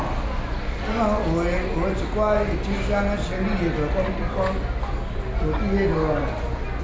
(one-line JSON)
{"title": "Nanfang-ao, Yilan county - In the temple", "date": "2013-11-07 11:43:00", "description": "In the temple, 're Chatting while eating old people, Zoom H4n+ Soundman OKM II", "latitude": "24.58", "longitude": "121.86", "altitude": "11", "timezone": "Asia/Taipei"}